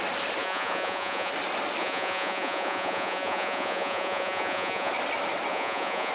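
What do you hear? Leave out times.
New Holland crawler excavator's diesel engine and hydraulics running steadily. It is a constant drone with an unchanging whine over it.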